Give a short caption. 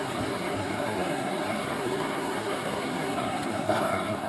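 Standard Modern 1660-C 17" x 60" lathe running with its spindle and chuck turning at 800 RPM, driven by its 7.5 hp motor: a steady mechanical running sound.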